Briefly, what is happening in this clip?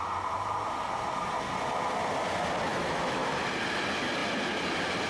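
Freight train of container wagons behind an electric locomotive passing close by at speed: a steady loud rush of wheel-on-rail noise with clickety-clack over the rail joints.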